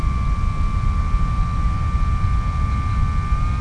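Skyhunter RC plane's electric pusher motor and propeller whining steadily over heavy wind rush on the onboard microphone. The whine steps up slightly in pitch near the end as the throttle is opened a little.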